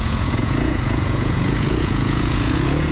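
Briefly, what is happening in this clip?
ATV engine running loud and continuously while riding, its note rising and falling a little with the throttle.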